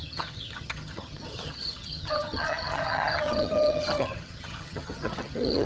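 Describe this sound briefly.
Domestic chickens.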